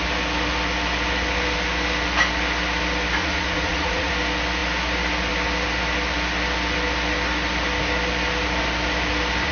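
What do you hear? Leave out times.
Steady electrical hum and fan-like hiss with several faint steady tones, broken only by a couple of faint clicks.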